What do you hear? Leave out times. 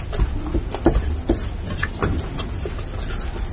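Eating sounds.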